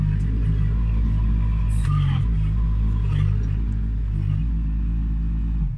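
An engine running steadily at idle, then cutting off about five and a half seconds in.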